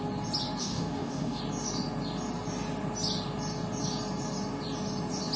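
Air fryer running, its fan motor holding a steady hum over a rush of air. Small birds chirp over it again and again, about two to three short chirps a second.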